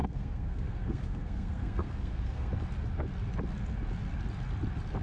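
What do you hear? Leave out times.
Wind buffeting the microphone and rolling noise while riding an ICE Sprint X 26 recumbent trike along a road.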